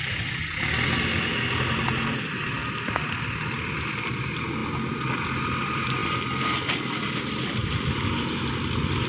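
Diesel engines of farm tractors and a backhoe loader running steadily, heard as a continuous low drone.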